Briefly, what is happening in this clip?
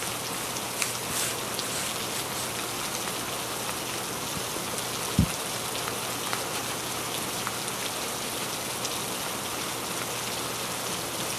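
Steady rain: an even hiss of falling rain with scattered faint drop ticks.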